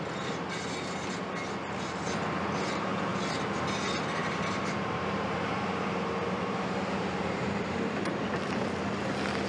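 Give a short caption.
Hydraulic tracked excavators, a Hitachi Zaxis 250 LCN and a CAT 329E, running their diesel engines steadily under working load. Metal clanks and gravel scraping from buckets and tracks come through now and then.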